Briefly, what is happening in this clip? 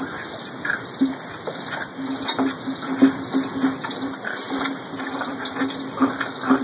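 Boston terrier puppies scuffling over a cardboard carpet tube on wooden decking: scattered light scrapes, taps and claw clicks. A steady, evenly pulsing chirping of insects runs underneath.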